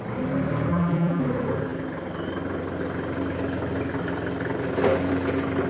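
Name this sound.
forklift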